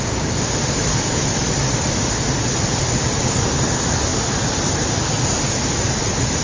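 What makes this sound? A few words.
hiss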